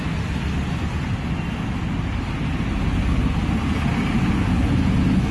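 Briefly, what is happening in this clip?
Road traffic noise.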